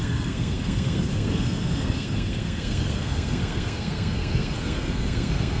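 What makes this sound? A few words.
jet engine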